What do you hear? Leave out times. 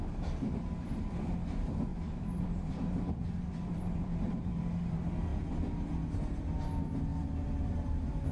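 JR West 103 series 3550 subseries electric train running on rails. Its motor and gear whine falls steadily in pitch as it slows, over a low rumble with regular rail-joint clicks.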